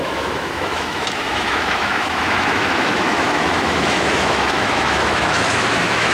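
Engines of military vehicles driving over rough ground, a steady low engine note under a noisy rumble that grows steadily louder.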